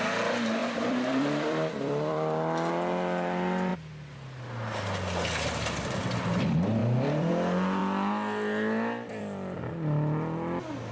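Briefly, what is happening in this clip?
Historic rally cars driven flat out on a gravel stage, one short pass after another. Each engine revs high, its pitch falls away at the gear changes and climbs again, and the sound cuts off abruptly between clips several times.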